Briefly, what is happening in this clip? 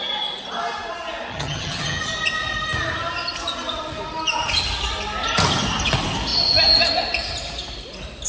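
Volleyball play in a gymnasium: several sharp smacks of the ball being struck and hitting the court, with players' voices calling out, all echoing in the large hall.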